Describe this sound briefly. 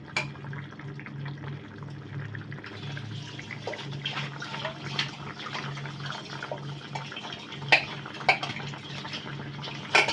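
Hilsa fish curry with taro and potatoes boiling hard in a pan, bubbling and spluttering, the fish pieces just added.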